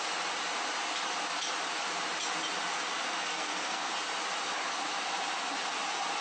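Steady loud hiss of steam escaping from a standing steam locomotive, with two sharp clicks under it about one and a half seconds in.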